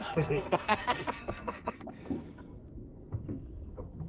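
A man's voice briefly in the first two seconds, then a low rumble of wind and water around a small boat, with a few light clicks near the end.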